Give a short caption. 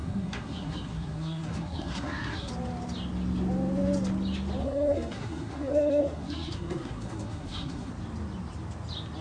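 A bird of the pigeon family cooing.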